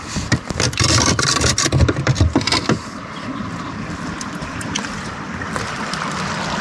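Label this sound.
stones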